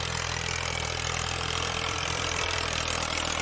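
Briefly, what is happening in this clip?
Al-Ghazi tractor's diesel engine running steadily under load while pulling a five-furrow plough through the soil.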